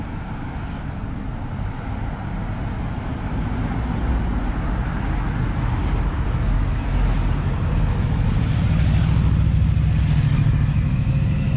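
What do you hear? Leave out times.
A road vehicle driving.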